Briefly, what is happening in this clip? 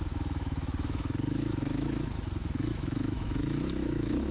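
Husqvarna FE 501's single-cylinder four-stroke engine running hard on a trail ride, its note rising and falling continuously with the throttle.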